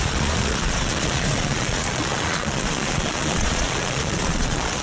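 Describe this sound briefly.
Steady rush of running water in a small trout stream, with uneven low rumbling on the microphone.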